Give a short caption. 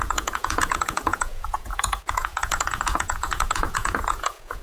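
Fast, steady typing on a Rakk Lam-ang Pro TKL mechanical keyboard fitted with lubed Gateron Milky Yellow linear switches (Krytox 205g0) and pudding keycaps, the keystrokes running together in a dense clatter with a few short pauses.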